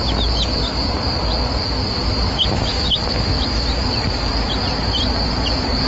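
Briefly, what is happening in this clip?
Napping goslings and chicks giving faint, scattered peeps: many short falling chirps, with now and then a longer rising call.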